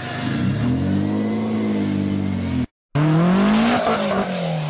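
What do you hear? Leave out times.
Modified off-road 4x4 engines revving hard in repeated surges that climb and fall, with noisy spikes from wheels spinning and clawing at mud.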